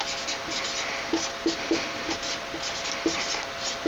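Dry-erase marker writing on a whiteboard: a handful of faint, short strokes spread through the middle seconds.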